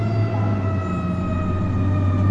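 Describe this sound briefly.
A siren wailing.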